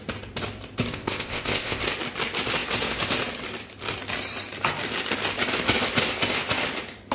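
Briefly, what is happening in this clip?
Plastic flour packet crinkling and rustling as it is handled, torn open and shaken out over a steel plate, with many sharp clicks and crackles.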